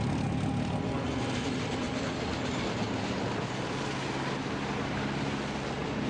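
Diesel locomotive hauling a train of wagons along the rails: a steady engine hum under a dense, even rumble of wheels and wagons.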